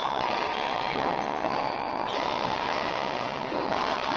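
Steady hiss of the court recording, with one sharp knock about four seconds in as a racquet strikes a racquetball.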